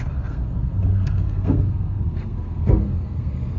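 Low, steady hum of an idling car engine, with a few light clicks and faint voices in the background.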